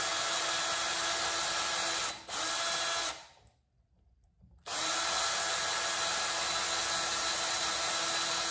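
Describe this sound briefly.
Cordless drill with a 3/32-inch bit drilling a small pilot hole into a motorcycle handlebar held in a vise.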